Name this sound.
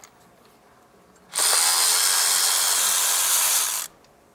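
power tool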